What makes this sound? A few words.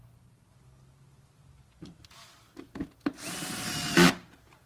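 cordless screwdriver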